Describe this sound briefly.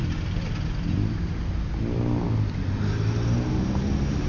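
Busy city street traffic: cars, taxis and motorbikes driving past close by, their engines running steadily.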